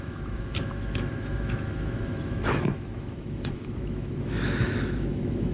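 Window air-conditioning unit being handled: several light clicks and a louder knock, a short rush of air about four seconds in, then the unit running with a low steady rumble that grows louder.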